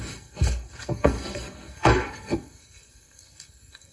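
Bun dough being mixed by hand in a bowl: a run of soft knocks and rubs, two or three a second, the loudest about one and a half seconds in, stopping about two and a half seconds in.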